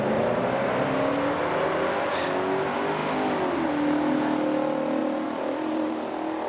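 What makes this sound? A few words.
car engine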